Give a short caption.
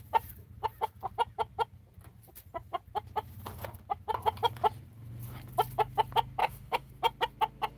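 Game chickens calling.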